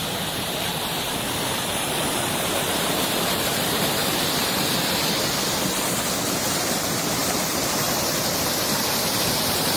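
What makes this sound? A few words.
waterfall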